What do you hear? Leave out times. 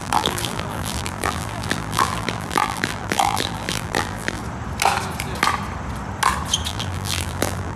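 Pickleball rally.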